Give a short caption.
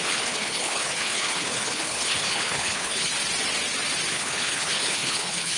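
Water from a hose spraying hard onto a soaked rug and the tiled floor around it, a steady rushing hiss.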